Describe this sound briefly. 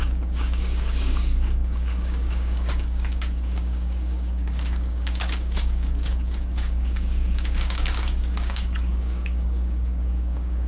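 Someone crunching and chewing a Ruffles ridged potato chip, with short crackly crunches in clusters, over a steady low electrical hum.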